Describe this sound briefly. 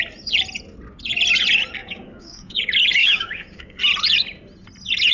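A flock of caged budgerigars chirping and chattering.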